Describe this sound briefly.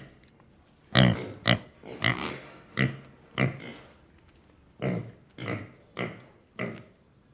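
Pig oinking.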